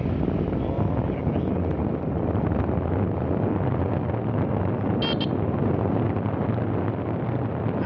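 Steady running rumble of a vehicle on the move, mixed with wind buffeting the microphone. A brief, sharp, high-pitched chirp sounds once a little past halfway.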